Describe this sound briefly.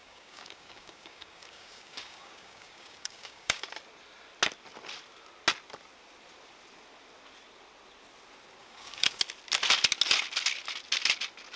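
Twigs and branches of a flamboyant tree snapping and rustling as they are pulled by hand: scattered sharp snaps.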